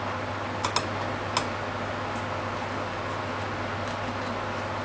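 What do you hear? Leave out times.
Mountain yam (yamaimo) being grated on a plastic grater over a ceramic bowl: faint scraping strokes over a steady low hum and hiss.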